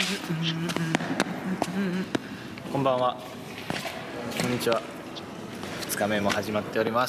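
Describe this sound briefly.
A man speaking Japanese in short phrases, with a few small clicks in the background.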